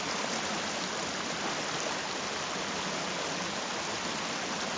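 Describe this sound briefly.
Rocky mountain creek rushing over stones, heard in three abrupt takes. First comes quieter water splashing around a landing net held in the current, with a few small ticks.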